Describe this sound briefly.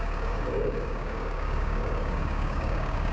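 Valtra N123 tractor's four-cylinder diesel engine under load, driving through deep snow.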